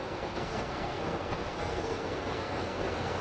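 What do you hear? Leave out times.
Kobelco SK200 crawler excavator's diesel engine and hydraulics running under load while digging and loading dirt, with a steady whine that comes and goes.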